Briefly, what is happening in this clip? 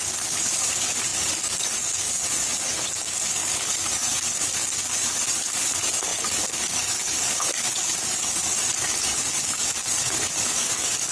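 Hot oil sizzling steadily with small scattered pops as coated pieces of karaage deep-fry in a pan.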